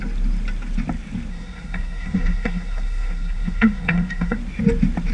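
Sailboat hull moving through choppy water, with irregular slaps and splashes of water against the bow over a steady low rumble of wind on the microphone.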